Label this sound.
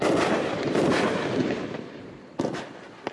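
fireworks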